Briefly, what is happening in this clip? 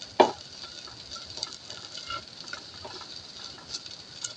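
A spatula knocking and scraping against a stainless steel pot while stirring sautéing shallots.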